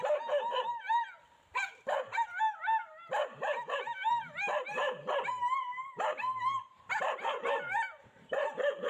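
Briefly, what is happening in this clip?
Bali dogs barking in fast, nearly continuous runs of barks, some rising and falling in pitch.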